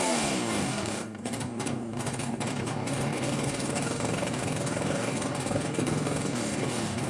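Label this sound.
motorcycle engine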